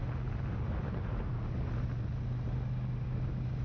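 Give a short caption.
Royal Enfield Shotgun 650's parallel-twin engine running steadily at a low cruising speed, heard from the rider's helmet with wind rushing over the microphone.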